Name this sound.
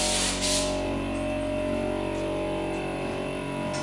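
machine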